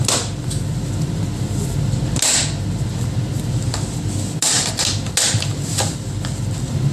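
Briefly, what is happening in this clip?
Sharp, scattered clicks and snaps of an HP ProBook 450 G6 laptop's bottom cover being handled and pried open with a plastic pry tool.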